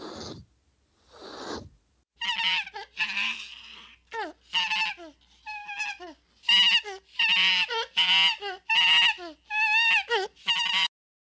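A bird giving a long run of harsh, honking calls that bend in pitch, after two short breathy hisses. The calls stop abruptly near the end.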